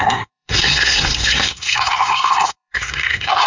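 Lemon halves squeezed in a hand-press juicer, juice splashing and dripping, then, after a brief break, whisky poured from a bottle into a glass in a steady stream.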